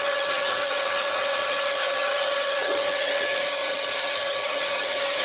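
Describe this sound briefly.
Vacuum cleaner running steadily, a motor whine with a dense rush of air, with a few brief knocks.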